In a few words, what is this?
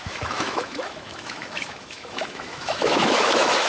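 fish splashing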